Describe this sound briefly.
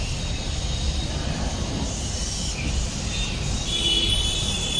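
Steady outdoor background noise, a low rumble with hiss, opening with a single thump.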